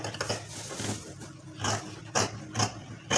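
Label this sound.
scissors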